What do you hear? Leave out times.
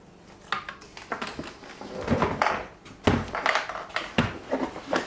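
Handling clatter of hard plastic parts.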